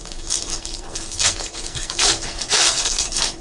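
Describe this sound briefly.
Foil trading-card pack wrapper crinkling and tearing open, with cards flicking and sliding against each other as they are shuffled by hand.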